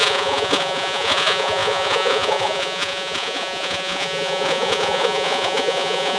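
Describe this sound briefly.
Vacuum cleaner running steadily with a constant whine while its nozzle is worked along a window sill and frame.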